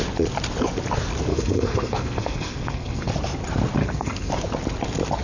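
Footsteps crunching on a snow-dusted path, with irregular short clicks and scuffs. Animal noises come from a French bulldog close by.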